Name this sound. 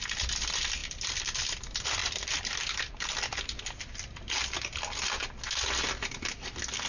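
foil wrapper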